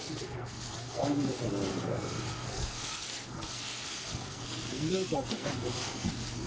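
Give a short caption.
Plastic wrapping crinkling and rustling as a boxed pressure washer is handled. A steady low hum and indistinct voices run underneath.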